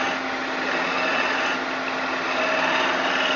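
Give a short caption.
Wood lathe running with a steady motor hum while a hand-held turning tool cuts the outside of a spinning piece of branch wood.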